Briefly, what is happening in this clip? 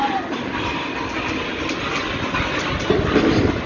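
A steady rattling, rumbling noise with a faint high ring runs throughout, with a small child's short vocal sounds a few times over it.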